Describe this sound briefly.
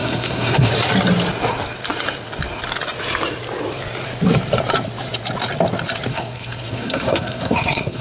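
Hands fitting a thermostat sensor part against a refrigerator's plastic inner liner: scattered clicks, taps and rustles of handling, over a steady low hum.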